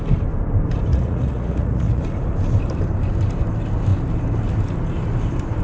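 Wind rumbling on the microphone, steady and uneven, with scattered faint clicks.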